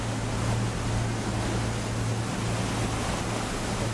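Motor yacht under way: water rushing and spraying along the hull over a steady low engine drone.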